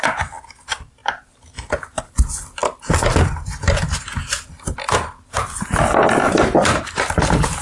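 A screwdriver prying at a plastic clip on a headlight housing: irregular clicks and scraping of metal on plastic. A denser stretch of scraping and rustling follows near the end as the bracket and wire harness are worked loose.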